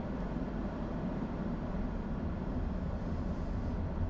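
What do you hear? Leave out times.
Car driving, heard from inside the cabin: a steady low rumble of engine and tyre noise with a few faint clicks.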